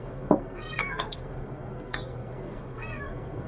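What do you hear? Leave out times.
A cat meowing repeatedly.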